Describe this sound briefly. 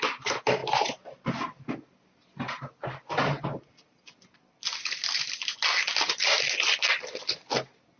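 Hockey card box packaging and foil card packs being torn open and crinkled by hand, in a run of short rasping bursts.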